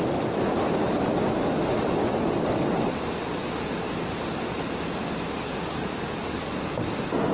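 Steady outdoor background noise, an even rushing hiss with no distinct events. It drops a little in level about three seconds in and rises again near the end.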